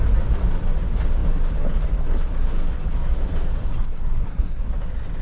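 Cabin noise of a Solaris Urbino IV 12 city bus under way: a steady low rumble from the engine and tyres on the road. A faint, high, steady beep sounds near the end.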